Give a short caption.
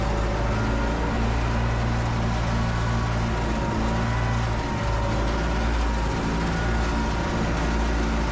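UTB Universal 650 tractor's four-cylinder diesel engine running steadily, heard from inside the cab while the tractor pulls a corn planter across the field.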